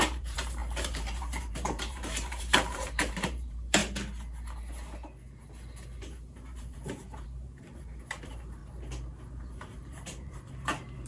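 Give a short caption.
New folded Maxxis mountain-bike tyres being unfolded and handled.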